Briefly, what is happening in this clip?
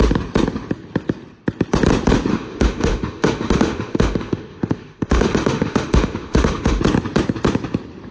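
Multi-shot consumer firework cake firing: fast runs of shots launching and bursting overhead, one after another. A few short pauses fall between the volleys.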